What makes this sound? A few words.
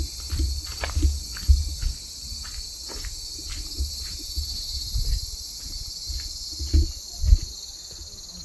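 insects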